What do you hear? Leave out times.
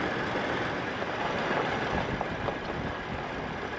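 Toyota LandCruiser 79 Series driving along a rough dirt track, heard from inside the cab: a steady mix of engine and tyre noise.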